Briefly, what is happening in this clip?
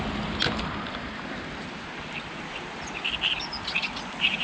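A small bird chirping in a quick run of short high notes, over steady background noise.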